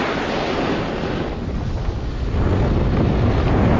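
Wind rushing over a moving camera's microphone at speed, mixed with the hiss and scrape of snowboard edges on groomed snow. It eases slightly around the middle and builds again in the second half.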